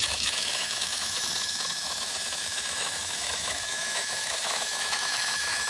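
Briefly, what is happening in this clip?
Small electric motor and plastic gears of a vintage tumbling toy locomotive running, with a steady high whine and a fast fine clatter. The owner takes the sound as a sign that the motor is weak and burned up, or that a gear is out of place or loose.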